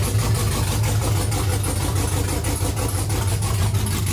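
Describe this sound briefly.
Freshly rebuilt 5.3L Vortec LS V8 with a Texas Speed Stage 3 truck cam, idling steadily.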